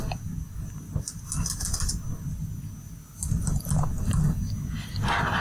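Typing on a computer keyboard: a few short bursts of keystrokes with pauses between them.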